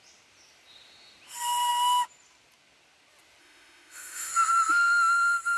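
Homemade flutes cut from young horsetail shoots, blown twice with a breathy whistle: a short note about one and a half seconds in, then a longer, higher note about three and a half seconds in, each piece giving a different pitch.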